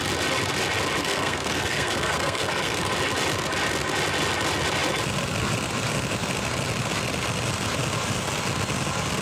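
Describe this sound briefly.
AM radio static and buzzing interference, caused by flickering fluorescent lamps with glow starters and played through speakers.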